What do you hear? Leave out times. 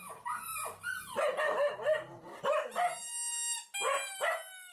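Dogs barking and yipping over and over, with drawn-out high-pitched squeals between the barks.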